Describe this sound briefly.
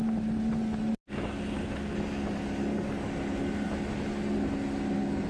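Outboard motor of a 16-foot Dolphin skiff running steadily at cruising speed across open water.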